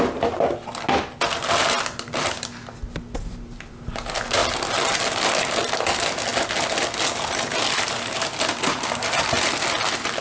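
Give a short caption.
A cardboard jigsaw-puzzle box is handled on a tabletop: a run of sharp taps and knocks.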